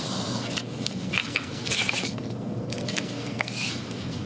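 Handling noise from two pistols, a Glock 19X and an FN 509 Tactical, moved about in the hands: scattered clicks and several short rustling scrapes of polymer and metal over a steady low hum.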